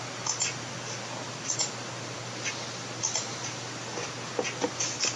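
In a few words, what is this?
computer mouse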